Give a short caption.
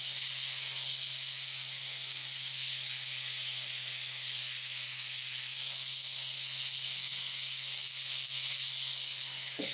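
Pen-style tattoo machine running steadily while shading skin: an even low hum under a hiss that swells and fades, with a couple of faint knocks.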